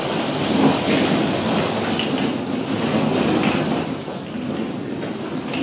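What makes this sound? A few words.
noise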